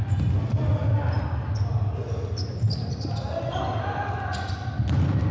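Futsal ball being kicked on a wooden indoor court, a few sharp knocks over a low hall rumble, with short high sneaker squeaks and players calling out faintly.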